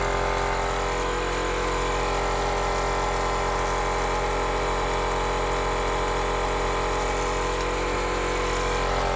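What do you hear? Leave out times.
Small airbrush compressor running with a steady hum that feeds the airbrush.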